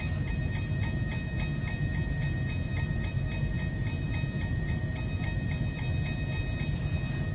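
Toy railroad crossing gate's warning bell ringing in rapid repeated dings, about five a second, while the crossing lights flash and the gate arm lowers; the ringing drops away near the end.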